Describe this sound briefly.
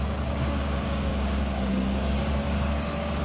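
Bulldozer's heavy diesel engine running steadily, its pitch shifting and dipping briefly a few times as the load changes.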